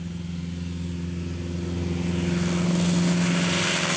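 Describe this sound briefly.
Engine of a large radio-controlled scale tow plane running at full power on its takeoff roll, growing louder as it comes toward and past the microphone along with a rising rush of propeller noise.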